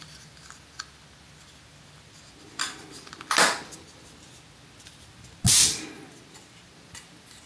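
Plastic casing of a Xiaomi Flower Care plant sensor being pressed back together by hand: faint small clicks of handling, a snap a little before three and a half seconds in, then a loud sharp click about five and a half seconds in as the shell snaps shut.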